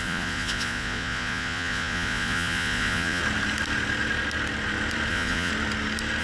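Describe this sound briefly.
ATV engine running steadily at trail-riding pace, its pitch wavering slightly, with scattered light ticks over the drone.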